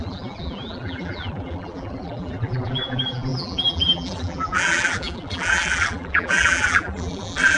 Morning, Birds, Frogs, Train, Street Traffic
Moscow, Russian Federation, 24 May 2010